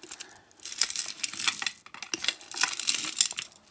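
Hands rummaging through a pile of beaded necklaces, chains and bracelets, the beads and metal links clicking and rattling against each other in two spells with a short pause between.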